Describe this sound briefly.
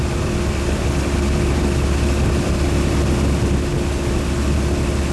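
Motorboat engine running at a steady speed, heard from on board, a constant low hum with steady tones above it.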